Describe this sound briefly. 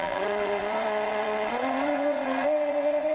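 Traxxas Spartan RC speedboat's brushless electric motor whining at high speed.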